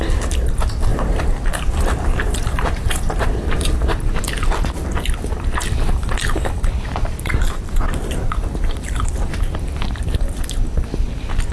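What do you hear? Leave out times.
Close-miked eating: a person chewing and biting a mouthful of fried rice and chicken curry, with many short wet mouth clicks and smacks throughout.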